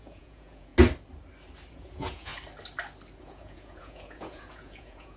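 A glass jar set down on a kitchen worktop with one sharp knock, followed by a few lighter knocks and clinks as a metal cooking pot is handled.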